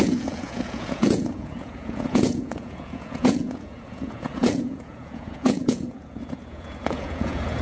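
Slow, steady drum hits from a marching band, about one a second, each ringing out across the stadium, with a quick double hit near six seconds in.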